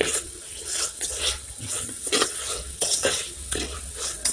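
Metal spoon scraping and knocking against a pot while stirring sautéing onions: a string of short, irregular scrapes and clicks.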